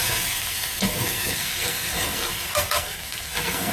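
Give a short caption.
Ground beef frying with a steady sizzle in a stainless steel skillet while a metal slotted spatula stirs it, scraping and clicking against the pan.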